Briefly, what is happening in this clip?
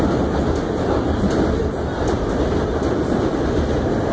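Inside an R68 subway car running at express speed: the steady noise of wheels on the rails, with light clicks of the wheels passing over rail joints.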